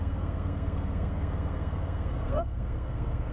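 2019 Harley-Davidson Low Rider's V-twin engine running steadily at cruising speed, a low even pulsing rumble, with wind rushing past.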